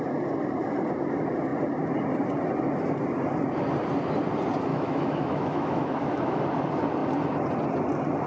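Steady cabin noise of an Airbus A320 in flight: an even roar of airflow and its V2500 jet engines heard from inside the passenger cabin.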